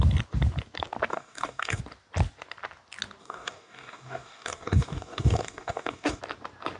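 Close-miked eating sounds: a bite into a soft mint-frosted pastry and the chewing that follows, made up of many short wet clicks with a few louder low thuds.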